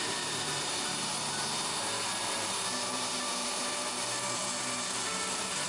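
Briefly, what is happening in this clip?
DIY CNC engraving machine at work: the pneumatic engraving stylus buzzes and scratches steadily into the plate while the stepper motors hum in short tones that change pitch as the head moves along its path.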